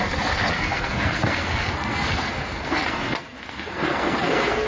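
Kayak paddles dipping and splashing in river water, over a steady rushing water noise. About three seconds in there is a sharp click and a brief dip in level before the water sound returns.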